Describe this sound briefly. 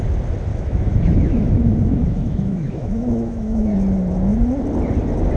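Airflow buffeting the microphone of a camera held out in the wind during a tandem paraglider flight, a steady low rumble.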